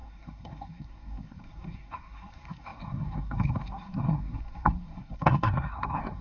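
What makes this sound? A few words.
kayak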